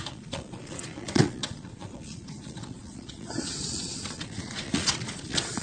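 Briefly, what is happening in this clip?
Scattered clicks and light metallic clinks of hand tools and small steel parts being handled on a workbench.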